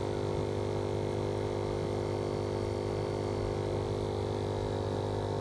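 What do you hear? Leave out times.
Steady electrical hum from running aquarium equipment.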